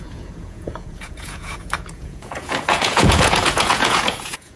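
A few faint handling clicks, then about three seconds in, soy milk poured from a carton into a ceramic mug: a loud, dense splashing pour lasting nearly two seconds that cuts off suddenly.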